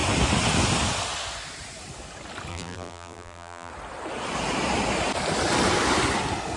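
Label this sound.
ocean waves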